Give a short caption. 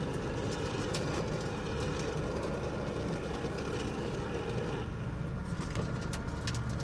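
Car cabin noise while driving: a steady engine and road rumble.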